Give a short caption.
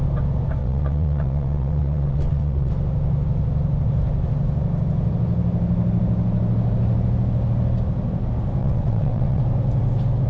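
Scania P410 truck's diesel engine running steadily under way, a low continuous drone with road noise.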